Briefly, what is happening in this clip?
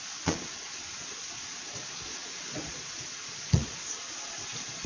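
Kitchen handling sounds of pizza dough being taken from a glass bowl and worked on a table.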